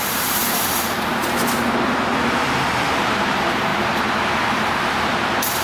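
Fog machine spraying with a high hiss that cuts off about one and a half seconds in and comes back near the end, over a steady rushing noise.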